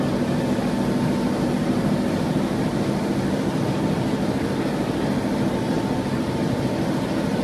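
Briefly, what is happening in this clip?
XZ50 mortar plastering machine running steadily while it sprays mortar through a hose-fed spray gun.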